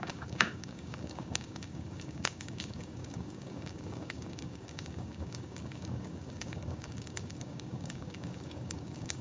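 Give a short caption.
Campfire of burning firewood crackling.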